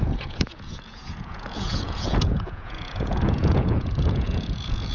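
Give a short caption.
Wind buffeting the camera's microphone in gusts.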